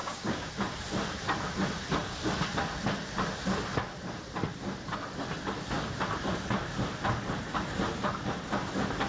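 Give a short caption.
Steam locomotive hauling the train, heard from a carriage window: loud bursts of steam hiss, and a run of sharp beats that grow quicker as the train picks up speed.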